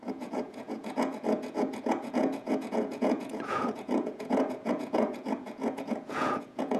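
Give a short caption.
Hobby knife blade scraping a groove into a small carbon motor brush.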